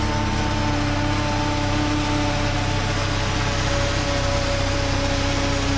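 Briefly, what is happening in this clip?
Skid steer engine running steadily as its loader arms lift a car body.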